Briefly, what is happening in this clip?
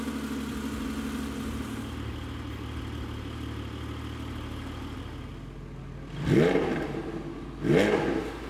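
Porsche 718 Spyder's 4.0-litre flat-six starting up through a newly fitted Cargraphic Race Competition exhaust.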